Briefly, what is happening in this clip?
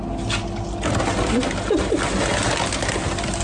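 Emping (belinjo nut crackers) deep-frying in hot oil in a frying pan: a steady sizzle, with a few sharp knocks as a wire strainer stirs and lifts them.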